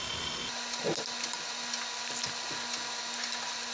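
A few light clicks of kitchenware, the sharpest about a second in, over a faint steady hum, as egg custard mixture is poured from a glass jug into foil tart shells on a metal baking sheet.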